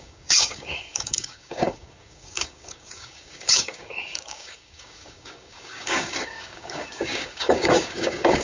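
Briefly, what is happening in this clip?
Irregular sharp clicks and clanks, about a dozen, of pliers and cutters working at a pool pump motor's stator, cutting and pulling out the old copper winding before rewinding.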